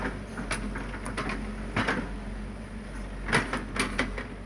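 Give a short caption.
Caterpillar 312C hydraulic excavator's diesel engine running steadily, with repeated sharp knocks and clatter of the steel bucket and rocks as it works the soil.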